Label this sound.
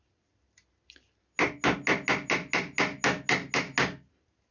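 hammer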